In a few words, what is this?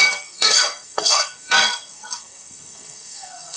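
spoon scraping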